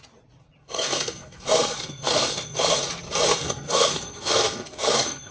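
A few faint clicks, then from about a second and a half in a steady run of scraping strokes, nearly two a second, as a hand tool is worked back and forth over a surface.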